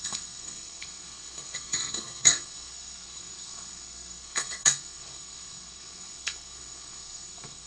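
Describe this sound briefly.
Chopsticks clinking against dishes and the grill plate: a handful of sharp, irregular clicks.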